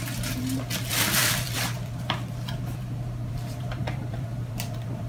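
Clear plastic packaging bag crinkling and rustling as a folding plastic toilet-seat reducer is pulled out of it, followed by a few light plastic clicks as the folded seat is handled. A steady low hum runs underneath.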